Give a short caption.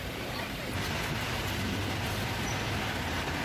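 City street traffic, with a motor vehicle's engine hum.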